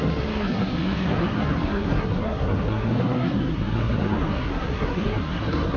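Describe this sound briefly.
Riding noise from a Yamaha Aerox v2 scooter: the engine running under steady wind rush on the helmet microphone.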